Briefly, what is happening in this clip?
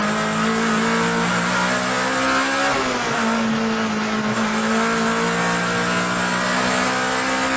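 Honda EK Civic race car's engine heard from inside the cabin, running hard at racing revs.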